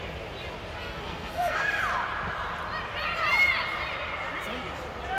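Shouted calls from youth soccer players and spectators during play under an air-supported sports dome, with a high call about one and a half seconds in and another about three and a half seconds in, over a steady low hum.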